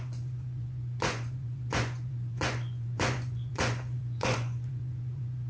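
Seven short, sharp clicks or snaps, unevenly spaced about half a second to a second apart, over a low steady hum.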